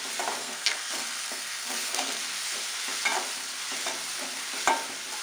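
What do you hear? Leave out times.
Onions with spice powders frying in oil, sizzling steadily, while a spoon stirs and scrapes the pan in irregular strokes.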